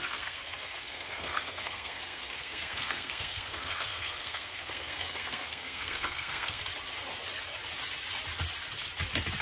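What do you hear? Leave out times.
Battery-powered Plarail toy trains running on blue plastic track: a steady high motor whir with many small clicks and clacks of wheels over the track joints.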